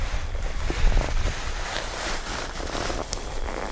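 Footsteps crunching and rustling through dry prairie grass during a slow stalk, many small crackles over a steady low rumble.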